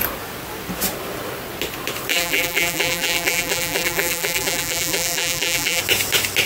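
Small plastic shaker jar of Recollections glow-in-the-dark glitter shaken out over a koozie, a quick even run of light clicks about five a second, starting about one and a half seconds in.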